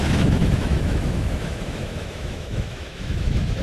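Wind buffeting the microphone in an uneven low rumble, over the steady wash of ocean surf breaking on the beach.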